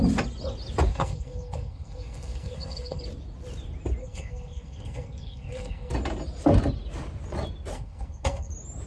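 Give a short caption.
Birds chirping on and off over quiet outdoor ambience, with scattered knocks from work on a stone wall.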